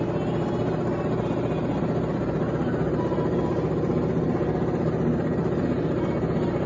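Black+Decker BPWH84W portable washing machine running, its tub spinning: a steady mechanical hum.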